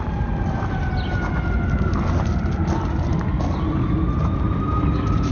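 Emergency vehicle siren wailing, its pitch falling slowly and then rising again about halfway through, over a steady low background rumble. A few short clicks are scattered through it.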